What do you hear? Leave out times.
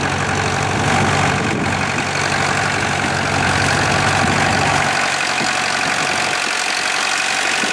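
Engine of a small vintage International tractor running steadily while pulling a mounted plough through the furrow.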